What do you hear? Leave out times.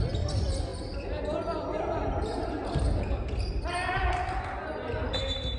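Basketball game on a wooden gym court: a ball bouncing as it is dribbled, with players shouting and calling out, all echoing in a large hall.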